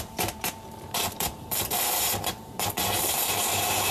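Electric arc welder striking an arc: a run of short, sharp crackles and pops, turning into a denser, steadier crackling hiss from about three seconds in as the arc holds.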